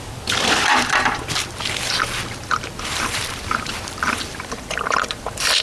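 A small black pig drinking water from a plastic tub, slurping and lapping in short irregular gulps, with a couple of sharp clicks about a second in.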